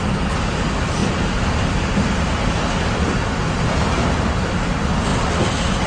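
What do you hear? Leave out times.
Freight train wagons rolling past at close range.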